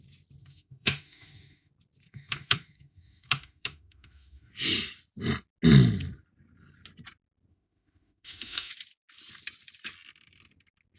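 Scattered clicks and taps of plastic model parts being handled and small screws driven in by hand. A short low grunt, falling in pitch, about six seconds in, and a rustling scrape near the end.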